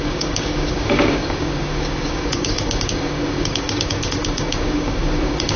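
Computer keyboard typing: several short runs of quick key clicks, over a faint steady low hum.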